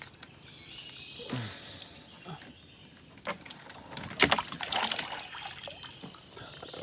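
Water splashing and trickling, loudest in a cluster of splashes about four to five seconds in, over a steady high drone of insects.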